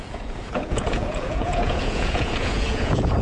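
Electric mountain bike rolling fast down a dirt trail: wind rushing over the camera microphone with a low rumble and rattle from the tyres and bike, louder from about half a second in.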